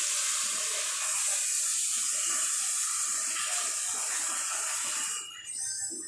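A loud, steady rushing hiss like running water, starting abruptly and cutting off about five seconds in.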